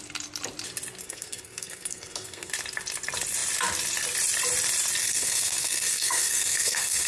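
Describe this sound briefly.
Food sizzling in a hot pan while being stirred, with short clicks and scrapes of a utensil against the pan.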